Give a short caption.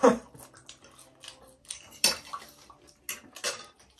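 Eating sounds at a table: forks clinking and scraping on plates and bowls, with short knocks and slurps as spicy noodles are eaten.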